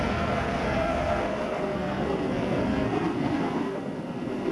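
Diesel-hauled freight train passing close by at speed: a loud, steady rumble of wagon wheels on the rails. A faint tone from the passing Class 66 locomotive falls slightly in pitch over the first two seconds.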